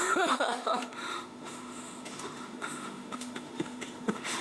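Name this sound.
human voice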